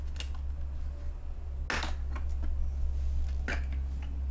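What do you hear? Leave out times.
Plastic latches of a moulded plastic socket-set case being worked open.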